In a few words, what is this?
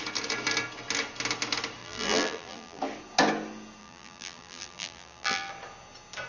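electric motor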